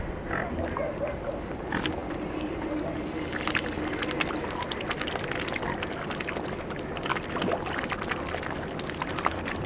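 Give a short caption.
Mute swans feeding at the water's edge.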